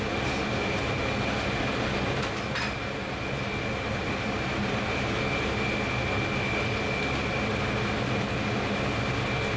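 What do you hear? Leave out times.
Steady mechanical hum and hiss, with a faint high whine through most of it and a few light clicks, in a kitchen where a pot of broth is boiling on a lit gas burner.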